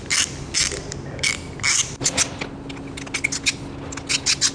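Allen key turning out the end-cap screws of a pneumatic solenoid control valve: a run of short, crisp metal scraping ticks at an uneven pace, coming faster near the end.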